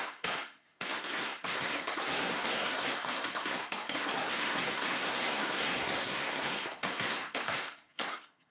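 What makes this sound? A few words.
firecracker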